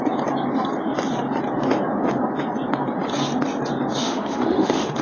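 Eating by hand: fingers mixing and scooping rice on a steel plate, with chewing and mouth sounds, as scattered soft rustles and a few small clicks over a steady low hum.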